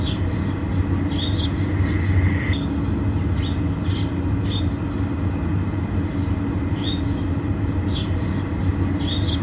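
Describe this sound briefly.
Outdoor ambience.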